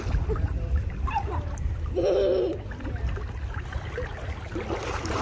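Pool water splashing and sloshing as a child swims and kicks, with a short high child's vocal sound about halfway through.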